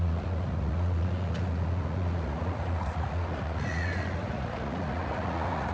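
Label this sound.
crow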